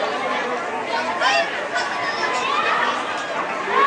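Spectators at a swimming meet chattering, many overlapping voices in a steady crowd murmur.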